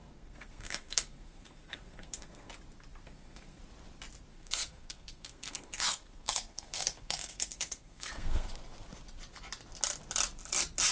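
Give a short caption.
Fingernails scratching and picking at protective plastic film on a motherboard's plastic I/O cover.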